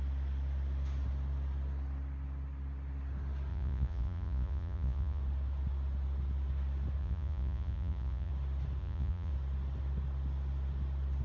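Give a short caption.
Industrial exhaust fan behind a louvered shutter running with a loud, steady low drone and hum.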